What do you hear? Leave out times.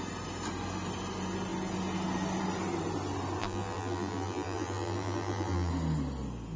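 Kubota DC-68G combine harvester's diesel engine running at high speed.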